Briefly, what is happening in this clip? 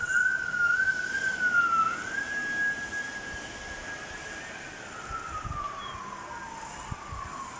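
Siren wailing through one long, slow cycle.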